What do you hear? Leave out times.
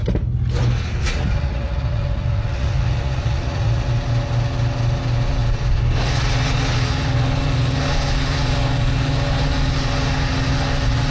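Yamaha ATV engine idling steadily at low revs.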